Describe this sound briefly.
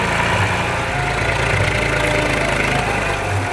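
Old tractor's diesel engine running as the tractor pulls away, a steady low chug that shifts slightly in pitch a couple of times.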